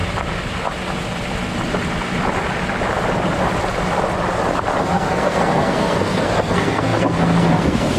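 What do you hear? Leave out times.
Ford F-150 pickup driving a flooded dirt trail: the engine runs with its note stepping up and down as the throttle changes, while the tyres splash through standing water. Wind buffets the exterior-mounted camera microphone.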